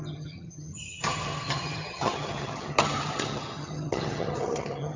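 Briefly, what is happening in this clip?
Badminton rally.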